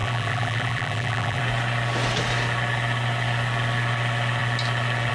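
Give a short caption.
Marconi 201A vacuum-tube radio turned down low.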